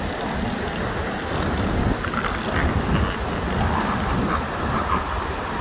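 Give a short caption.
Wind rumbling on the microphone over steady surf.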